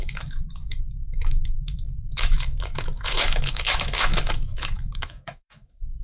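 Foil wrapper of a Pokémon booster pack crinkling as it is handled and torn open. The dense crackle is loudest from about two to four seconds in, with a softer rustle near the end as the cards come out.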